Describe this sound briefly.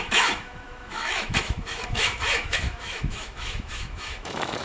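Hacksaw cutting by hand through a large-diameter PVC pipe: a run of back-and-forth strokes of the blade in the plastic.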